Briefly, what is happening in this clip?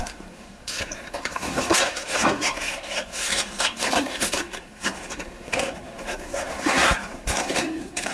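Irregular clanks, knocks and scraping of sheet steel and hand tools as a bent panel is worked and freed from a bench bending fixture, with a couple of sharper knocks.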